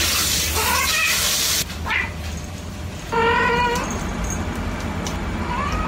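A domestic cat meowing four times: short calls about one and two seconds in, a longer steady meow at about three and a half seconds, and a rising one near the end. A hiss under the first call cuts off suddenly just before two seconds.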